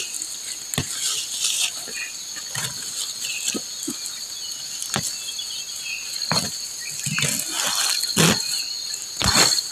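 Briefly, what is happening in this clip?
Weeds and vines being pulled up by hand and thrown aside: irregular rustling of leaves and occasional sharp snaps of stems and roots.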